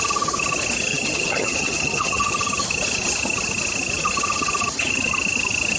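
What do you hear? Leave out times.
Insect chorus.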